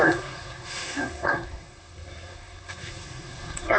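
Leonberger dogs barking in play: a loud bark just after the start, two quieter ones a little over a second in, and another loud bark near the end.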